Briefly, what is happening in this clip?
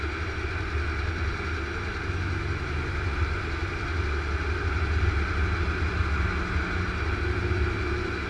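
Truck cab noise while cruising on a motorway: a steady low engine rumble mixed with tyre and road noise.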